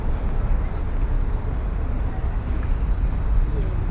South Xizang Road Station, Shanghai - walk out of the Station
Walking through the lobby out of the station platform station exit, The crowd gathered at the station exit and voice chat, Binaural recording, Zoom H6+ Soundman OKM II